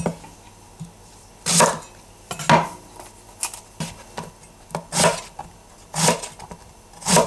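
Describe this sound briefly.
Santoku kitchen knife chopping carrot and green pepper on a wooden cutting board: sharp knocks of the blade striking the board, in uneven runs with short pauses.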